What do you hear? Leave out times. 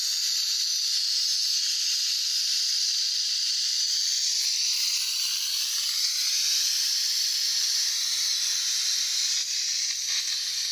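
Gas rushing through a hose into a large plastic balloon as it inflates.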